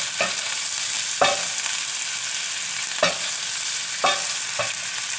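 Meatballs sizzling in hot oil in a pan, with a steady frying hiss. A wooden spatula knocks and scrapes against the pan several times at uneven intervals as they are stirred.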